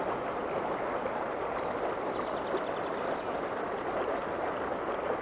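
Steady rush of shallow river water flowing and rippling around the wading angler, with a single brief click at the very start.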